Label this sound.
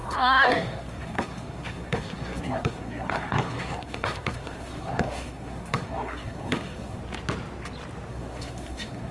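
pickleball paddle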